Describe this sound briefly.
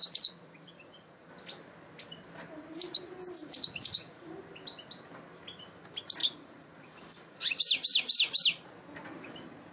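Caged European goldfinch of the eastern Algerian strain singing in short phrases.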